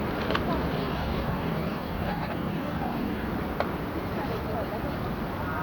Soundscapes > Urban
070 PEDROINESBRIDGE FARAWAY-TRAFFIC PEOPLE CONSTRUCTION-NOISES
Sounds recorded between Jardim Botânico and Convento de São Francisco (Coimbra, Portugal, 2018). Recorded with Zoom H4n mk1, using either built-in mics, Røde shotgun (I forgot which model...) and different hydrophones built by Henrique Fernandes from Sonoscopia.